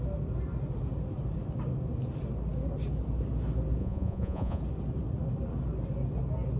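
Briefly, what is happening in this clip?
Busy shop ambience: a steady low hum with faint distant voices and occasional light clicks and knocks.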